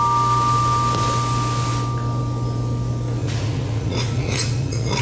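A single high ringing tone that slowly fades away over about three seconds, over a low steady hum. From about three and a half seconds in, a metal fork clinks and scrapes on a ceramic plate.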